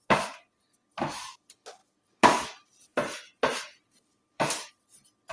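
A bench scraper knocking on a wooden tabletop as it cuts and folds soft bread dough, with about seven sharp knocks roughly a second apart.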